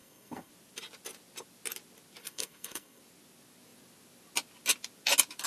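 Light clicks and taps of small wooden parts and their metal bolts being handled and fitted together by hand: a loose run of clicks, a short pause, then a quicker cluster near the end.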